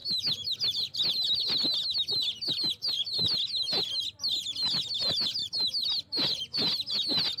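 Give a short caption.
A flock of baby chicks peeping continuously in a dense chorus of rapid, high-pitched chirps, with scattered sharp clicks mixed in.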